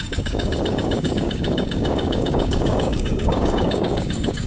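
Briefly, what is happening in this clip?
Small fishing boat's outboard engine running steadily, with a constant rush of wind and water over it.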